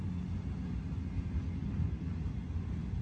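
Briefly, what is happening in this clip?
Empty freight flat wagons rolling past with a steady rumble of wheels on rails.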